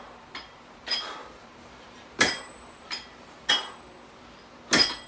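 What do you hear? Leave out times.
Plate-loaded iron dumbbells clinking and knocking as they are lifted, swung and set down on the mat.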